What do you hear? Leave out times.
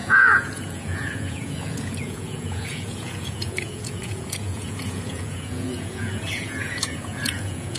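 A crow cawing.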